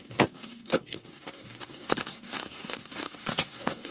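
Plastic packing wrap crinkling and tearing as it is pulled off a bubble-wrapped carving, in irregular sharp crackles, loudest right at the start.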